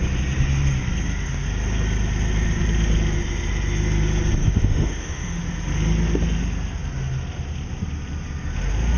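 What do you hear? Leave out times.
Rock-crawler buggy's engine running at low revs while crawling over boulders, revved up in short surges several times as the rig climbs.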